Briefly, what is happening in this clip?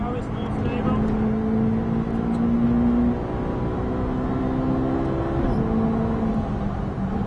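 Ferrari 458 Italia's 4.5-litre V8 heard from inside the cockpit at speed on track.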